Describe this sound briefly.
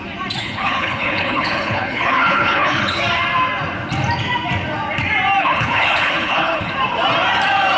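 Basketball being dribbled on a hardwood gym floor during play, with irregular thuds, under players, coaches and spectators calling out.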